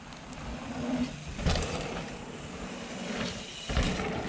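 Mountain bike running fast down a dirt jump line, its tyres rumbling on the dirt, with two sharp thumps of the bike landing, about one and a half seconds in and again about four seconds in.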